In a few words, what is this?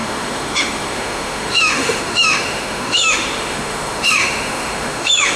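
gull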